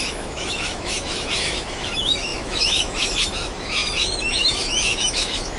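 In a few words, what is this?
songbirds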